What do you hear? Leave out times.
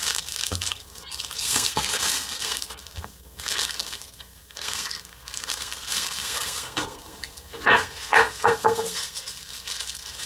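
Clear plastic wrapping crinkling and rustling in bursts as it is handled.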